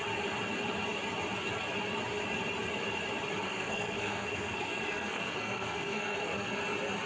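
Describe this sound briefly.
A steady, unbroken mechanical running noise with a faint constant hum in it, holding the same level throughout.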